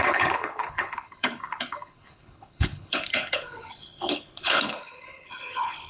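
Perforated steel skimmer clinking and knocking against an aluminium pot as boiled amla (Indian gooseberries) are scooped out of the water, a series of separate sharp knocks. A faint high wavering cry sounds in the background near the end.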